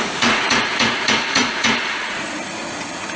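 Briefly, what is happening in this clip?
Hammer tapping on a sheet-aluminium cone with short, ringing metallic blows.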